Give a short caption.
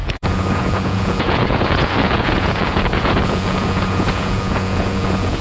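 Antique wooden motorboat under way, its engine running at a steady note beneath heavy wind buffeting on the microphone and the rush of spray along the hull. The engine tone drops out under the wind and comes back several times.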